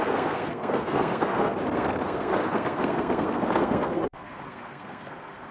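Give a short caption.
Wind rushing and buffeting the microphone through an open car window while driving, mixed with road noise.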